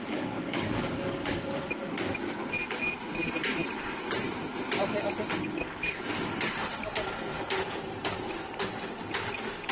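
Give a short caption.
Flat face-mask making machine running at slow speed.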